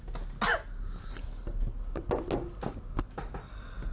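Hands handling the recording device close to its microphone: scattered sharp clicks and knocks, the loudest a pair about a quarter second apart around two and a half seconds in, with a brief scraping rub about half a second in.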